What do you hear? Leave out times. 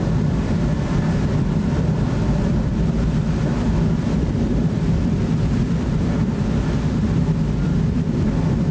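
Continuous thunder from a supercell thunderstorm with very frequent lightning: a loud, deep, unbroken rumble with no clear separate claps.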